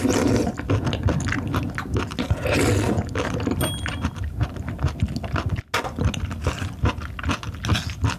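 Close-miked wet slurping and smacking as slimy raw sea cucumber intestines are sucked off a spoon and chewed, with dense wet mouth clicks throughout. Two longer slurps come at the start and about two and a half seconds in. The sound drops out for an instant near five and a half seconds in.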